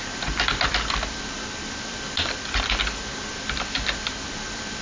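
Computer keyboard typing in short bursts of keystrokes with brief pauses between, over a faint steady hum.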